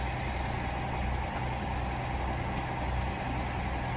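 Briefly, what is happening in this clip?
Fire engine's diesel engine running steadily at the scene, driving its pump, with a low pulsing drone and a steady whine over it.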